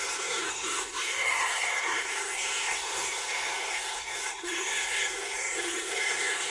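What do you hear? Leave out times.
Tour bus's basuri telolet horn playing a tune.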